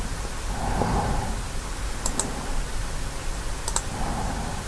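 Computer mouse clicking: short sharp clicks in quick pairs, about two seconds in, about four seconds in, and again near the end.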